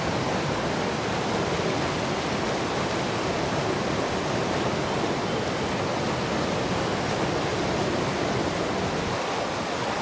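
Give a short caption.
River in flood: a steady, loud rush of churning floodwater.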